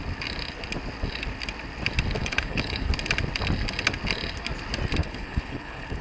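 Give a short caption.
Wind buffeting the microphone of a camera mounted on a road bike riding at speed in a race pack.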